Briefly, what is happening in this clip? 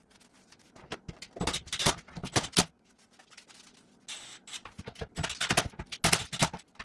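Cordless drill driving screws into the wooden table in several short bursts with pauses between them, fastening the CNC's Y-rail mounts down.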